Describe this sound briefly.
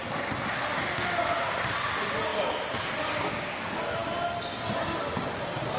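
Basketball game in a large, echoing gym: a ball bouncing on the hardwood and voices of players and onlookers throughout.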